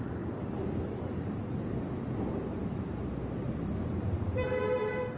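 Steady low rumble of road traffic, with a vehicle horn sounding once for about a second near the end.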